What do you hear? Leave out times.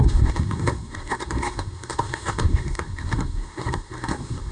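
A cat moving about on a corrugated-cardboard scratcher: scattered light taps and scuffs of paws on the cardboard.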